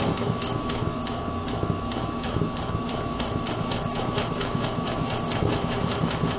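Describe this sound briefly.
Sewing machine doing free-motion embroidery on hooped fabric.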